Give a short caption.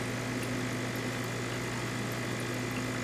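Aquarium pump running steadily: a constant low hum with a faint high whine over a hiss of moving water.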